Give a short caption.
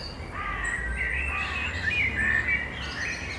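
Birds chirping and singing over a low rumble, as a looped ambience track.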